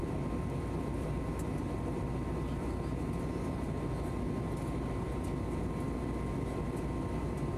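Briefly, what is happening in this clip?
Airliner cabin noise in flight: a loud, constant rumble and rush of air with a thin, steady whine running through it.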